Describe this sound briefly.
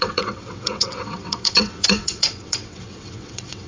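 Light clicks and taps of small metal and plastic RC helicopter parts being handled during assembly.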